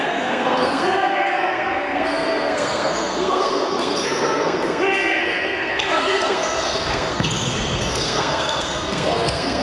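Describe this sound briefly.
Indoor futsal play in a large echoing hall: the ball is kicked and bounced on the wooden floor again and again, with players' voices calling out throughout.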